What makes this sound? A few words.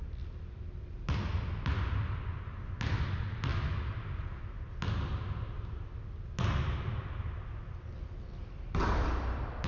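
basketball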